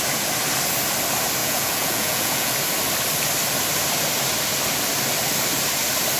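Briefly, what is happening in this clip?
Waterfall and stream water rushing steadily over rocks, an even, unbroken sound of falling water.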